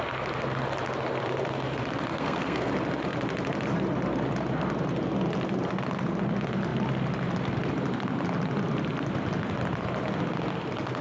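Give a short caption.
Lockheed C-130H Hercules's four Allison T56 turboprop engines running as the aircraft taxis, a steady loud propeller drone with a low hum under a broad rushing noise.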